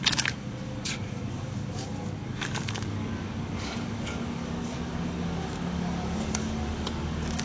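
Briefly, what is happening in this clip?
Craft-knife blade clicking and scraping on glass as pieces of vinyl stencil are lifted and peeled off. Irregular sharp clicks with a few short scratchy bursts, over a steady low hum.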